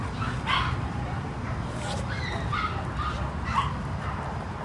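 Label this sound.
dog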